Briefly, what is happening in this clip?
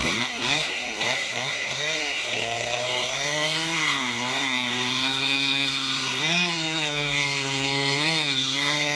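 Stihl 064 chainsaw, a ported hotsaw, cutting into the base of a big redwood. The engine pitch keeps dipping and climbing as the chain loads up in the wood and recovers.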